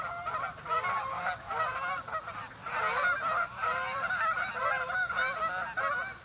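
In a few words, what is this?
goose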